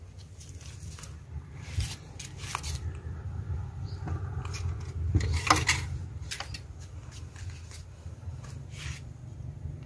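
Scattered small clicks and rustles of hands handling the wiring and plastic cabinet of an old CRT television, with the sharpest click about five and a half seconds in.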